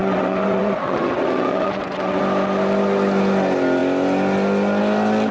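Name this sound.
car engine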